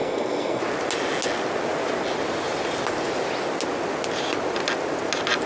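Small wood campfire crackling: a few sharp, scattered pops over a steady low hiss, the loudest two close together a little over half a second in, then fainter ticks later on.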